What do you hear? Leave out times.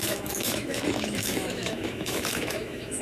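A series of short, sharp crunches and crinkles: Takis rolled tortilla chips being bitten and chewed, with the chip bag crinkling as it is handled.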